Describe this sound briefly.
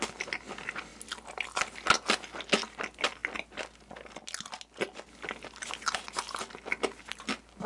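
Close-miked eating of fresh strawberry crepes filled with whipped cream: a steady run of bites, chewing and wet mouth sounds.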